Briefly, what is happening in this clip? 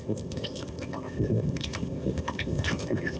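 Water sloshing and lapping against the hull of a small wooden outrigger boat, in irregular low surges, with scattered light clicks and knocks of fishing line and gear being handled in the hull.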